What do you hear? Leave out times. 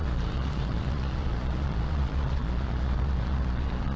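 Diesel semi-truck engines running with a steady low rumble.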